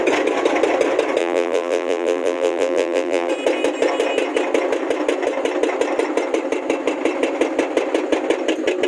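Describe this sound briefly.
Diesel engine of a Hyundai crawler excavator running under load with a fast, rhythmic clatter while it digs and loads rock into a dump truck, with a few louder knocks of rock.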